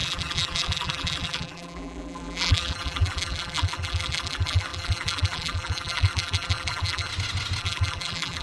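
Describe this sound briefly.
Helix 150 go-kart's engine being cranked by its starter in a steady rhythmic churn.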